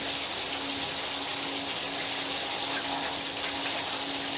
Sound effects > Human sounds and actions
ducha/shower
Taking a shower. Tomando una ducha, desde el comienzo, antes de abrir el grifo.